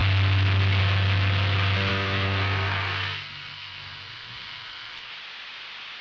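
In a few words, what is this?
amplifier hum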